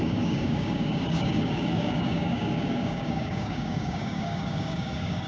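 Steady low rumble of city traffic, with a faint engine whine that sinks slightly in pitch in the second half.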